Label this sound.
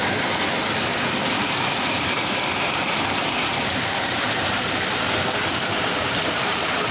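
waterfall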